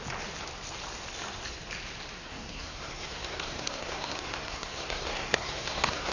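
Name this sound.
applause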